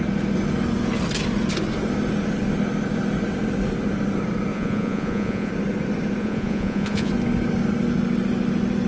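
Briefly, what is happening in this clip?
Toyota Land Cruiser 60 Series engine running steadily while the vehicle drives slowly along a soft sand track, heard from inside the cab. A few sharp knocks and rattles from the body come through over bumps.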